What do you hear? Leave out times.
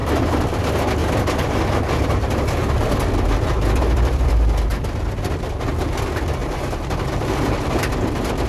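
Inside a car's cabin, driving in heavy rain: steady low engine and road rumble with rain hitting the roof and windshield.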